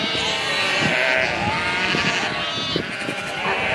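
Sheep bleating.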